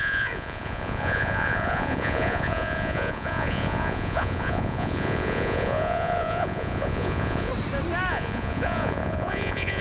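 Wind buffeting a body-mounted camera's microphone during a tandem parachute descent under an open canopy: a loud, steady rush with voices coming through it.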